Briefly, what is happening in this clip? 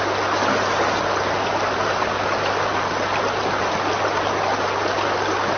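Shallow stream running over a bed of pebbles and stones: a soft, steady flowing-water sound.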